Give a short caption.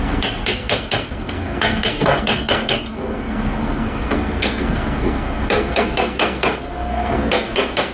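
Sharp metallic clicks and clinks in quick bursts of several at a time, from 3D printer kit parts knocking against steel rods and hardware as they are handled.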